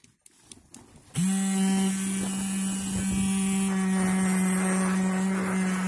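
Small DC motor of a homemade electric knife sharpener switched on about a second in, spinning its sharpening wheel with a steady hum. A knife blade held against the wheel adds a scratchy grinding over the hum.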